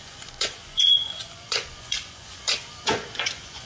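Tarot cards being shuffled and handled, an irregular series of short snaps and taps as the cards strike each other. A brief high tone sounds about a second in.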